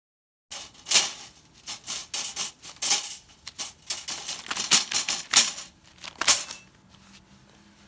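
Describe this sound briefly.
Wire cage trap with a cat inside rattling and clanking.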